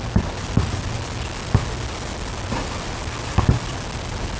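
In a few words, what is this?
basketball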